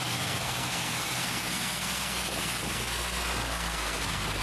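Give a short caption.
Heavy rain falling steadily, with vehicles driving through deep floodwater on the road.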